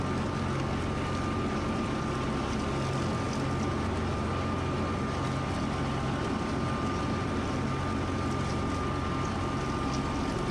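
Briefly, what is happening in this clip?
Kubota M4-071D tractor's four-cylinder diesel engine running steadily under load while mowing with a Woods BW12 batwing rotary mower, with a steady high whine over the engine.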